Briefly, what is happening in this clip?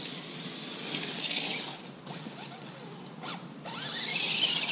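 Axial RR10 Bomber, a 1/10-scale electric RC rock racer, driving: its motor and gears whine in repeated rising sweeps as it accelerates.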